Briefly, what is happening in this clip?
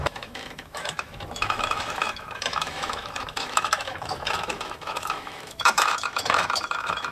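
Galvanised steel anchor chain rattling and clinking, link over link, as it is hauled aboard a sailboat and fed into the chain locker.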